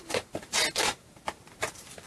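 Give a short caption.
A small paper envelope being handled and opened by hand: several short, crisp paper rustles and snaps, with quiet gaps between them.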